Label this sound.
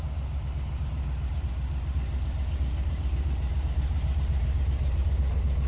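truck engine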